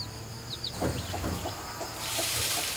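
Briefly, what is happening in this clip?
Chickens clucking.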